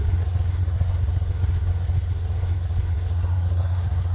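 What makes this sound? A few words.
diesel locomotive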